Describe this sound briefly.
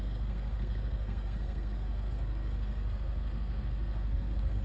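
Safari vehicle's engine idling with a steady low drone.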